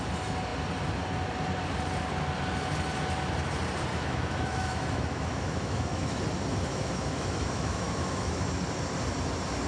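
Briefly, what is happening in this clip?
Train rolling by: a steady rumble that grows gradually louder, with a few faint thin high tones above it.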